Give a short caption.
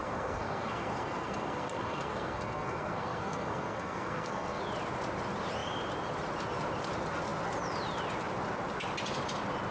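Outdoor ambience.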